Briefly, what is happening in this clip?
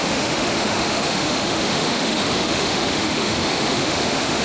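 The Pailón del Diablo waterfall pouring down: a steady, unbroken rush of falling water.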